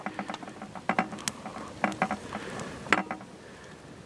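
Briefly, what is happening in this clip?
Wood campfire crackling and popping with many sharp snaps.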